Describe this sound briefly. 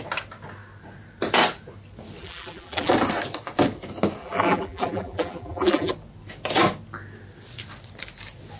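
Hands handling a cardboard appliance box and pulling off its plastic packing strap: irregular knocks, scrapes and crinkles.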